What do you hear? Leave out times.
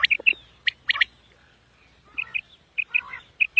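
Common quail calling: short, high, clipped notes in quick groups, repeated over and over, with fainter lower notes between some groups.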